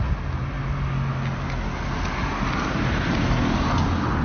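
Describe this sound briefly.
A passing car on a road.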